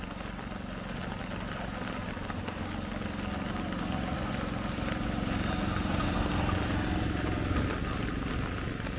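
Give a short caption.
Steady rain falling and pattering on surfaces.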